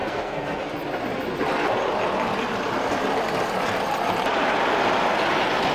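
Model railway steam locomotives and rolling stock running along the layout's track, a steady noise of wheels and motors that gets louder about two seconds in and again a little past halfway.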